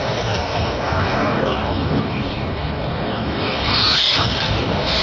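Motor whine of a WLToys L202 Pro brushless RC buggy, heard at a distance across the lot. It rises sharply in pitch as the buggy accelerates about three and a half seconds in, peaks briefly, then climbs again and holds a steady high whine near the end.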